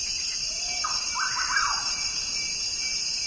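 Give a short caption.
Grassland ambience.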